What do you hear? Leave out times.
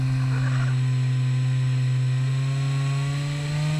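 Skywalker 1900mm RC plane's electric motor and propeller buzzing steadily.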